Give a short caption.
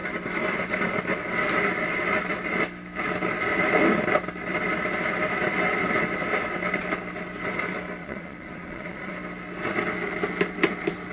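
PYE 39HC valve shortwave receiver's speaker putting out static with steady whistling tones, a low hum and frequent sharp crackles.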